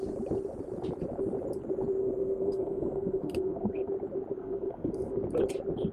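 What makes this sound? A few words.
ratchet screwdriver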